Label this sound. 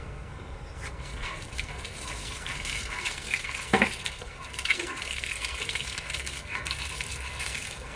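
water tap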